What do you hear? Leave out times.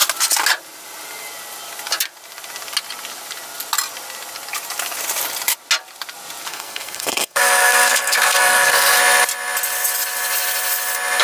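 Sharp clicks and taps of hand tools on the car's bolts.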